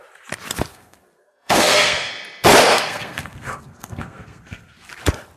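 Two AR-15 rifle shots about a second apart, each a sharp crack trailing off in an echo. A few light clicks come before and after.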